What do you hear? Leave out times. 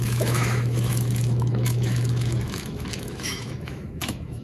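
A hand utensil stirring thick dough with chocolate chips in a glass mixing bowl, with soft scrapes and small clinks against the glass.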